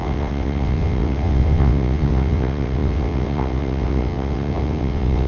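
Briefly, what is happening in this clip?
Escalator running: a steady low mechanical rumble from the moving steps and drive, with a faint steady high whine and a few scattered light clicks.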